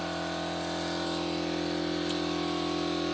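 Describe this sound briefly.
Air compressor for a paint spray gun running steadily: a constant hum of several held tones.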